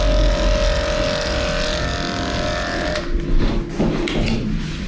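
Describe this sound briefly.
Cordless dog clipper with an 8.5 blade running with a steady electric hum, shaving a badly matted coat.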